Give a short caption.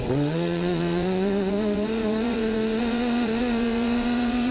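Yamaha YXZ1000R race UTV's three-cylinder engine under hard acceleration, heard from inside the cab. The revs climb on the straights and drop sharply many times, at gear shifts and when lifting for corners, over a steady rumble of tyres on dirt.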